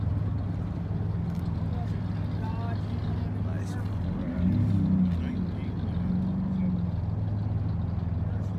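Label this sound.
car engine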